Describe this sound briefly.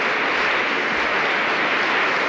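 Concert audience applauding steadily.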